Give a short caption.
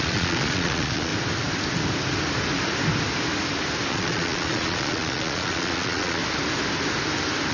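Heavy rain pouring down steadily as a dense, even hiss.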